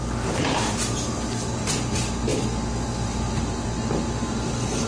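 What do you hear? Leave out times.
Crayons rattling and knocking in a cardboard crayon box as it is handled on a tabletop.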